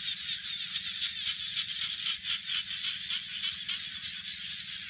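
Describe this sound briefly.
A chorus of frogs calling together as a dense, steady pulsing trill.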